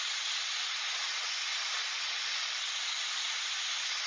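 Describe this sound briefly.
Handheld gas torch burning with a steady hiss, its flame played on a bend in thick steel angle to heat it.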